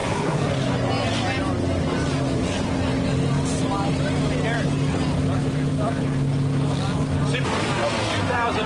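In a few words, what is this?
race car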